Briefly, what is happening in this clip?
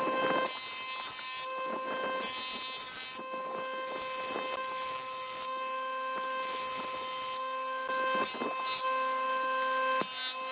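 Woodworking planing machines cutting a thick timber board.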